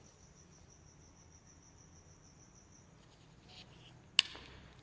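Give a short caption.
Crickets chirping faintly in a steady, high, pulsing trill.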